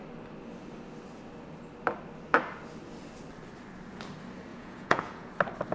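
Ceramic dishes and bowls being set down on a wooden table: sharp clinks and knocks, two about two seconds in and a quick cluster of four or five about five seconds in, over a steady room hum.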